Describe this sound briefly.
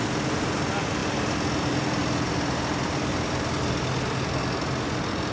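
Diesel tractor engines running steadily as a column of tractors drives slowly past, a low even hum under a wash of engine and street noise.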